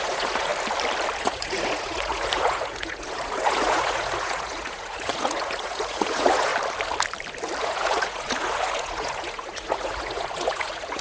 Sound of the Arpi lake, locally called Arpi lich. It's a quite big lake, with a very bad weather because of the mountains on the neighborhood.